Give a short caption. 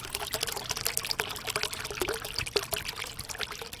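Water from a miniature homemade waterfall fountain trickling steadily, thin streams and many small drips falling and splashing.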